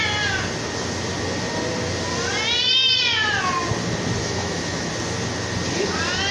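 Cats in a face-off yowling at each other: long drawn-out yowls that rise and then fall in pitch. One dies away just after the start, a long one comes about halfway, and another starts near the end.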